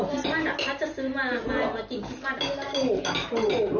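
Plates and cutlery clinking and clattering in short, repeated knocks, with a voice talking over them.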